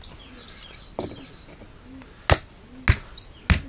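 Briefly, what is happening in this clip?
A hammer driving small wooden stakes into garden soil beside a wooden edging board.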